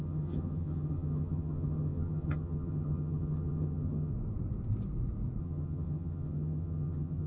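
Steady low rumble of a moving car's engine and tyres on a paved road, heard from inside the cabin, with a few faint ticks.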